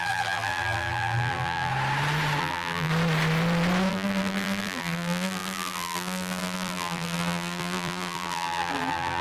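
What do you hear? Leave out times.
Pickup truck drifting: its tyres squeal steadily while the engine holds high revs, the pitch rising and falling with the throttle.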